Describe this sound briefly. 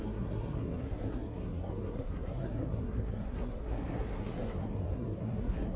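Busy city street ambience: a steady traffic rumble mixed with a low rumble of wind on the microphone as the recordist walks.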